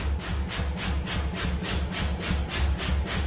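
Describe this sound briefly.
Power hammer running with a fast, even rhythm of knocks, its ram striking red-hot steel on the bottom die as an axe blank is forged.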